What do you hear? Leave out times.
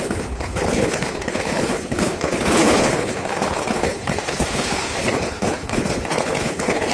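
Fireworks display: aerial shells bursting overhead in a dense, unbroken run of bangs and crackling.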